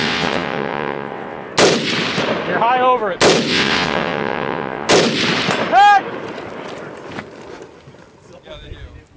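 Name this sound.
rifle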